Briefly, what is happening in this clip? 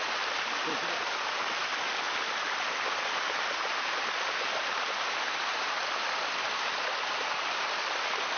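Shallow water rushing steadily down a limestone cascade waterfall, an even, unbroken roar of flowing water.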